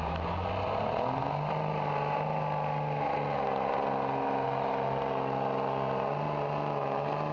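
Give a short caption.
Diesel pickup truck engine at full throttle in a truck pull, dragging the weighted sled.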